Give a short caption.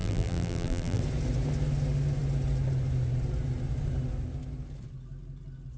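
1971 Chevrolet Chevelle cruising at a steady highway speed, heard from inside the car.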